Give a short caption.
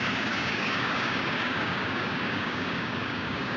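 Freight train of open-top gondola wagons rolling past on the rails, a steady wheel-and-rail rumble that slowly fades as the last wagons move away.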